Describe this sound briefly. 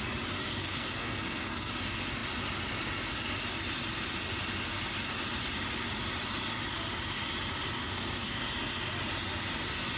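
Helicopter's turbine engine running steadily while it sits on the ground.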